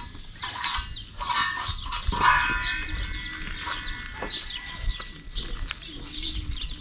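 Livestock, goat-like, calling with a long wavering bleat through the middle, over small birds chirping repeatedly. A few sharp knocks come about one and a half and two and a half seconds in.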